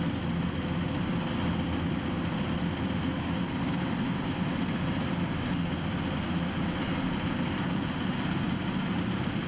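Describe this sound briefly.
Kubota DC-105X combine harvester's diesel engine and machinery running steadily while harvesting rice.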